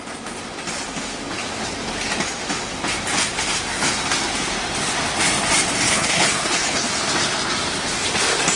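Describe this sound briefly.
Grade-crossing bell ringing while the lead EMD GP38-2 freight locomotive blows its horn in the crossing pattern: two long blasts, a short and a long.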